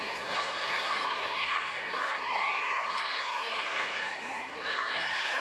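A crowd of young spectators shouting and cheering encouragement, many voices overlapping, with a burst of high rising cheers near the end.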